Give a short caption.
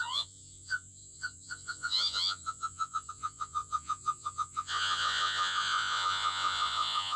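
A recorded crake lure call (tikusan mata merah, also called sintar api) playing on a loop from a small speaker.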